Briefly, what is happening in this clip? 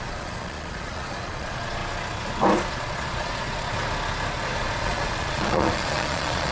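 Truck engine running at low speed, heard from inside the cab, with sharp clunks as the wheels roll over the joints and bridge plates between the rail wagons.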